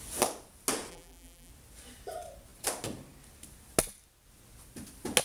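Knee hockey play: about five sharp knocks and clacks from mini hockey sticks striking the ball, and the ball hitting sticks, pads or the wall.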